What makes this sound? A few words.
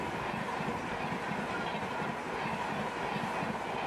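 passenger train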